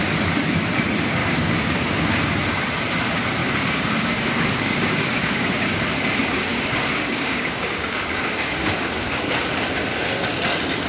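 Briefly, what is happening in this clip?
A long train of nested metal shopping carts being pushed past, making a steady rolling rattle and clatter that cuts in abruptly.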